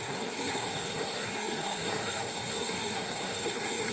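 Aircraft vertical gyro's electric rotor spinning at about 19,000 RPM, a steady machine whir with several held tones. The rotor is still coming up toward its 19,000 to 21,000 RPM operating speed.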